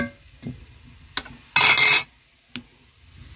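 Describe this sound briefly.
Metal ladle stirring and scraping in a metal karai of curry.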